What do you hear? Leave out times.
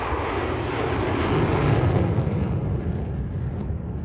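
Jet noise from a low pass by a formation of U.S. Air Force Thunderbirds F-16 fighter jets.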